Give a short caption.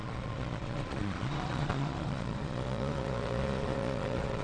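Suzuki Hayabusa inline-four engine running through a loud aftermarket Brock's exhaust, heard from the rider's seat while riding at a steady pace.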